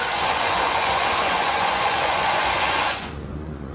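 Remote-control toy tank giving a loud, steady whirring hiss with a thin high whine, which cuts off suddenly about three seconds in.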